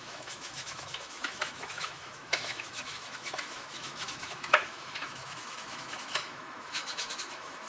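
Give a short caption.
Small brush scrubbing a plastic washing-machine detergent drawer wet with hydrochloric acid solution, a continuous scratchy rubbing with scattered sharp clicks, as rust and scale are brushed off the plastic.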